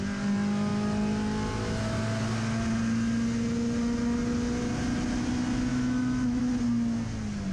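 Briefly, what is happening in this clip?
A Skoda 130 RS race car's rear-mounted four-cylinder engine is heard from inside the cabin, run hard with the revs held high.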